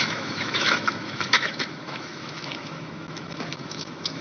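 Steady outdoor hum, with scattered small clicks and jingles of metal gear being handled.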